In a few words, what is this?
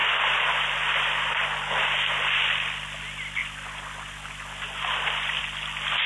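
elephant splashing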